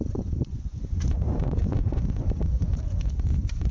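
Wind buffeting the microphone, an uneven low rumble with scattered bumps.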